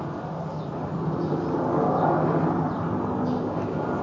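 Outdoor background ambience: a steady low rumble, with faint high bird chirps now and then.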